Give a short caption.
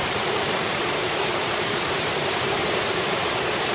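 Flood-swollen creek rushing over rocky rapids: a loud, steady roar of churning whitewater, the creek running high after heavy rain.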